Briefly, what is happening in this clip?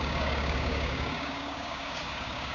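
Fire engine pumper's diesel engine running close by as the truck pulls away.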